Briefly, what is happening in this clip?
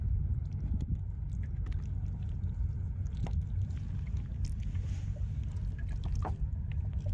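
Hands working a wet nylon gill net to free small fish: soft rustling, dripping and scattered light clicks over a steady low rumble.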